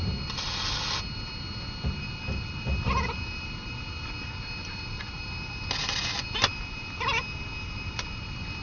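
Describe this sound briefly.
Flux-core MIG welder arcing.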